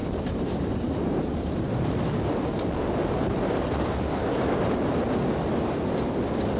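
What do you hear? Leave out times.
Steel suspended roller coaster in motion: the train rumbling along its track with wind rushing over the microphone, a loud, steady noise.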